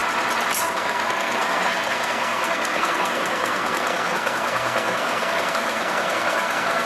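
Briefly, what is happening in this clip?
INDEX Model 55 milling machine running under power, its half-horsepower power-feed motor driving the table feed through the long drive rod: a steady mechanical whir.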